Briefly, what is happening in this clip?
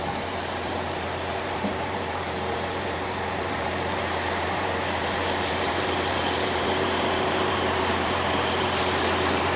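Diesel engine of a loaded cargo barge running hard as it pushes through a sluice gate against a strong current, with water rushing and churning along the hull.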